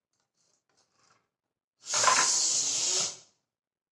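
Floor-standing bike pump worked through one downstroke of the handle, air hissing out for about a second and a half, after a few faint ticks.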